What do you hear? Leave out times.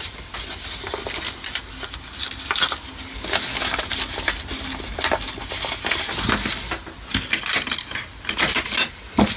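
Sheets of paper being folded, creased and handled on a wooden tabletop: irregular crisp rustles and crackles.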